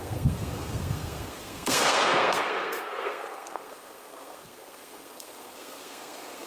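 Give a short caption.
About twenty single shots from a semi-automatic 5.56 AR-15 rifle, each trailing off in a short echo.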